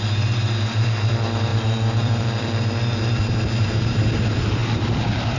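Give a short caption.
Xaircraft X650 quadcopter's electric motors and propellers running in flight, picked up by the camera mounted on the craft. It is a loud, steady hum with a low drone and a high whine over it.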